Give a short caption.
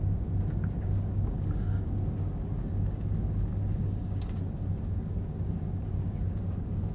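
Steady low hum of a car's idling engine heard inside the cabin, with a few faint chewing sounds over it.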